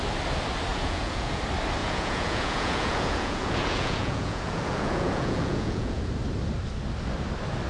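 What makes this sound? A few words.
ocean surf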